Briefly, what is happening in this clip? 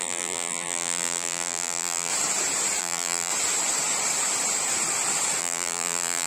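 Small mountain-river waterfall pouring over stepped rock ledges into a pool: a steady rush of falling water.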